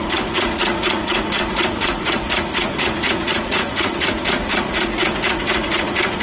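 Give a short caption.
Film projector running.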